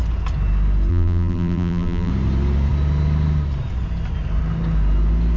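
Cummins ISX diesel of a Kenworth W900L, heard from inside the cab, pulling away and accelerating through the gears. The engine note climbs in each gear and drops at each of three shifts, about two seconds apart.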